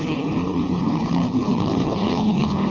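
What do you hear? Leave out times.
A pack of off-road motorcycles accelerating away at a race start, many engines revving at once, their pitches rising and falling over one another.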